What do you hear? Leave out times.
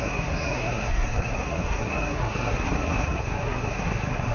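Odakyu electric commuter train idling at a platform with a steady high-pitched hum.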